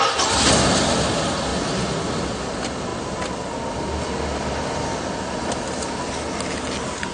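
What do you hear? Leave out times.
Scattered clicks and knocks.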